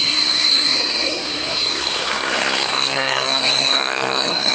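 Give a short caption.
Engine and propeller of a Kasama Srimok radio-controlled aerobatic model airplane in flight, its pitch sliding up and down as it passes and maneuvers.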